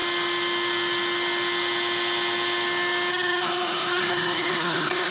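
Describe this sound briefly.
Table-mounted router with a spiral upcut flush-trim bit, running at full speed with a steady high whine while Morado is flush-trimmed to a maple template.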